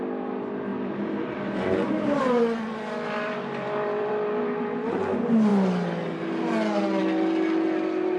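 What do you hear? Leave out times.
Endurance race cars passing at speed one after another, about seven fly-bys, each engine note dropping sharply in pitch as the car goes by. Other cars' engines run steadily behind.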